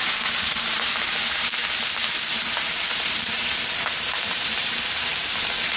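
Stir-fry of moose meat, mushrooms and vegetables sizzling steadily in a pan over a wood fire, nearly cooked, with a few sharp pops and crackles.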